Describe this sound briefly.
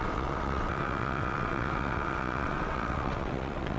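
A motorcycle running flat out at about 125 km/h, its steady high-revving engine tone under loud wind roar on the on-bike camera's microphone.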